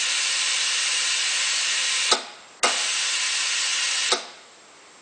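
Automatic tyre inflator venting air from a tyre as it brings the pressure down to its set value. A steady hiss cuts off with a click about two seconds in and restarts with another click half a second later. It stops for good with a click about three-quarters of the way through.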